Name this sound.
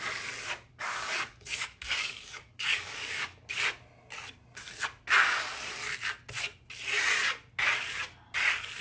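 plaster trowel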